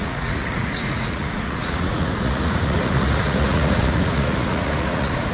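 Black Sea surf washing onto a shingle beach, a steady rush with wind buffeting the microphone. Short crunches on the pebbles come every half second or so, in the rhythm of footsteps.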